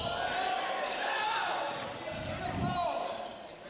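A basketball being dribbled on a hardwood gym floor, a few bounces heard under faint, distant shouting in the hall.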